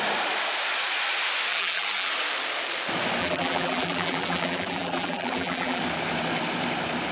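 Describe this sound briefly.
Very loud supercharged nitromethane V8 engines of drag-racing Funny Cars running at the starting line.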